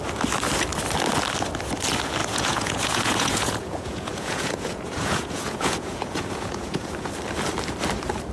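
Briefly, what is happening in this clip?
Metal tent stakes clinking and ringing against each other as they are handled and slid into a fabric stuff sack, with rustling of the sack and dry leaves.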